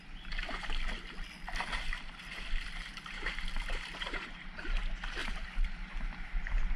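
Hooked smallmouth bass splashing and thrashing at the surface as it is brought in close, with the river water sloshing in short irregular bursts.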